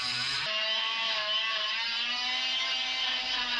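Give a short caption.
Small electric angle grinder running against metal clamped in a vise, its whine dipping and recovering in pitch as it is pressed into the work.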